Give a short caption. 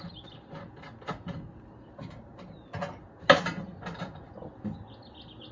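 Small metal clicks and clinks of bolts and washers against a metal snowmobile battery box as it is bolted down.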